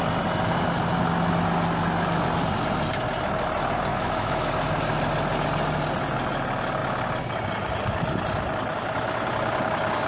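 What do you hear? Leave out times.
Cummins N14 14-litre inline-six turbo diesel of a 1993 International 9400 truck running, its pitch stepping up and down several times.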